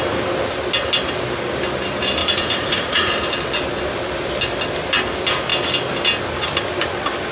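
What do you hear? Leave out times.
A 6013 stick-welding electrode tapping on the weld bead of thin galvanized steel sheet: light metallic clinks with a short ring.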